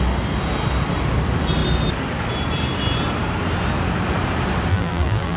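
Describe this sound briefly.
Steady urban road traffic noise, a continuous rumble of passing vehicles.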